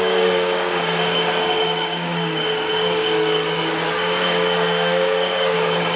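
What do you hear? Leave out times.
Hoover WindTunnel 2 Pet Rewind bagless upright vacuum cleaner running on carpet: a steady motor whine over rushing airflow.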